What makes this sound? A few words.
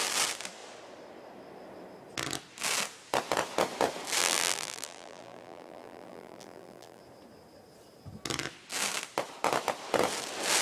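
fireworks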